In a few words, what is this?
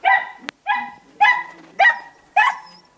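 dog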